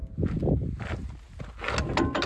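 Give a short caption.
Irregular metal clicks and clanks of a tractor PTO drive shaft being handled: its telescoping tube sliding and its universal-joint yoke being worked onto the shredder's splined input shaft.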